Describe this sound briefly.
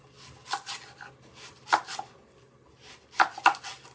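Knife chopping an onion in a few irregular strokes, several coming in quick pairs.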